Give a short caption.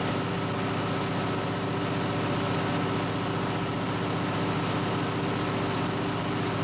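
High-pressure breathing-air compressor, an American Bristol SKD-36V with a 20 hp Ingersoll Rand H15T4 compressor, running steadily under load while filling an air bottle. It makes an even mechanical hum with a few steady tones and no change in pace.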